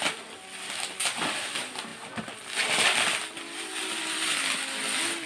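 Plastic bubble wrap being pulled and crumpled off a gift hamper, rustling and crinkling with scattered sharp crackles. It is loudest about two and a half seconds in.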